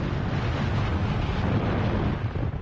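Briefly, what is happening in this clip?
Loud wind rush buffeting a skydiver's camera microphone in freefall.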